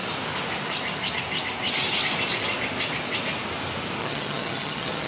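A small bird twittering in a quick run of short high chirps that stops about two-thirds of the way through, with a brief hissing rush a little before the middle, over steady outdoor background noise.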